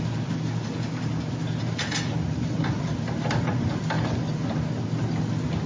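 A few sharp metallic clicks and clinks from hand tools working on the front brake caliper bracket bolts, over a steady low hum. The loudest click comes about one and a half seconds in.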